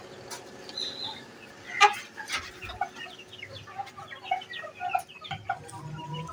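Chickens clucking in short, scattered calls, with two sharp knocks about a half and one and a half seconds in; the second knock is the loudest sound.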